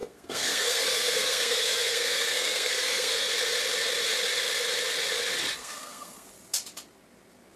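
Small bullet-style blender's motor running steadily for about five seconds, grinding a chunk of parmesan cheese to a fine powder, then stopping. A few clicks come just before it starts and one comes shortly after it stops.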